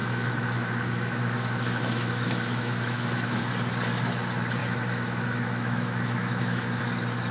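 Steady low electric hum of an aquarium pump, unchanging throughout.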